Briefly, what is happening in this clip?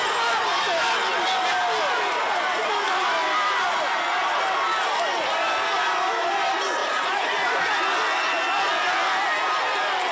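Close-up crowd of players and fans celebrating a championship win, many voices cheering and shouting at once.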